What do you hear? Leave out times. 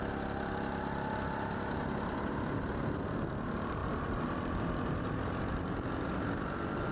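Go-kart engine heard from on board at racing speed, its pitch rising and falling as the kart accelerates out of corners and slows into them, over a steady rush of noise.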